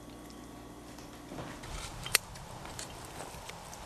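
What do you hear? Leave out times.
A steady low refrigerator hum with fixed tones, which the room is quiet enough to make loud.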